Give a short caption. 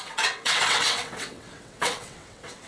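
Aluminium stepladder clanking and rattling as it is set up against a wall.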